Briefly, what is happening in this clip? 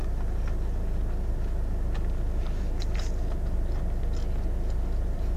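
Close-up chewing of a fried chicken sandwich, soft wet clicks picked up by a lapel microphone, over a steady low hum of the car.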